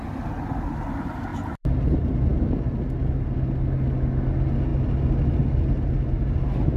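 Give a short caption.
Car driving.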